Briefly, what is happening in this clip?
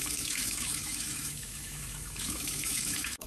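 Bathroom sink faucet running, its stream splashing onto cupped hands and into the basin.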